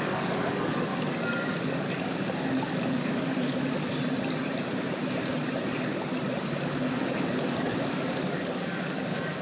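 Steady trickle of running water, with a few faint scattered ticks.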